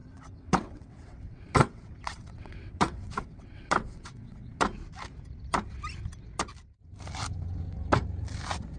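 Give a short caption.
Knife chopping and shaving the husk of a young coconut.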